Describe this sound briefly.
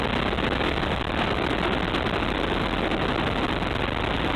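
Go-kart engine running continuously at racing speed, heard from a camera mounted on the kart: a loud, steady engine-and-wind noise with no clear rise and fall.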